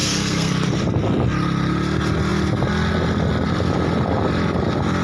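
Motorcycle engine running steadily, with irregular rough gusts of wind buffeting the microphone from about a second in.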